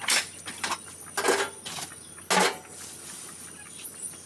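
Lid and plastic bag being taken off a blue plastic drum: three short knocks and rustles of plastic, the first about a third of a second in and the sharpest, the others about a second apart.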